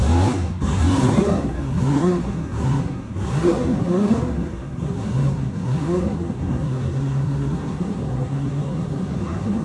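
Turbocharged Fox-body Ford Mustang engine on its newly installed, untuned Holley EFI, revved in several blips, then settling to a steady idle about halfway through.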